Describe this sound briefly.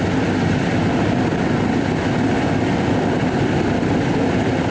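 A B-24 Liberator's four radial engines running steadily at low taxi power, with the drone of the turning propellers.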